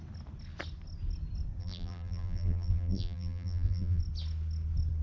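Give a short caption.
Outdoor insect chirping in an even, rapid train of short high pulses, with a few short falling chirps over it. Underneath is a low steady hum.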